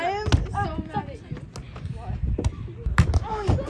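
Gaga ball game: a rubber ball slapped and knocking off the wooden walls of the pit, several sharp knocks spread out, two in quick succession a little after three seconds in, under scattered children's calls.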